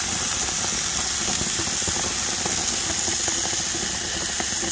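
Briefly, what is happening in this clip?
Hamburger patties sizzling on a gas grill over open flame.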